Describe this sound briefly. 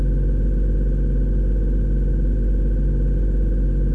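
A machine running steadily: a constant loud low hum with several steady higher tones over it, and no change in pitch or level.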